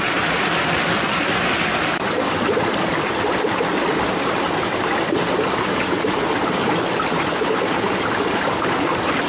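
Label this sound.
stream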